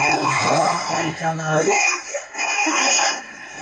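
A baby fussing with cry-like vocal sounds, mixed with adults' voices and laughter.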